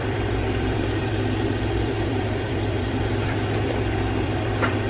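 Steady low hum and hiss of room tone, like an air conditioner or fan running, with one faint tick near the end.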